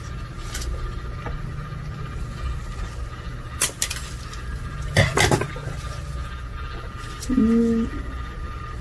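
Cup turner's small motor running quietly with a faint steady whine and low hum as it rotates a wine glass. A few sharp clicks come about halfway through, and a short hummed note near the end.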